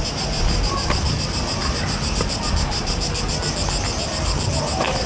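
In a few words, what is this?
cicada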